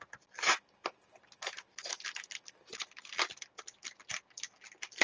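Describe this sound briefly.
Foil trading-card packs crinkling and tearing open, and cards being handled: a quick run of short, dry rustles and crackles.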